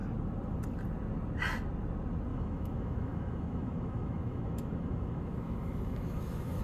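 A car horn sounds once, a steady single note lasting about a second, over the steady low hum heard inside the cabin of an idling car.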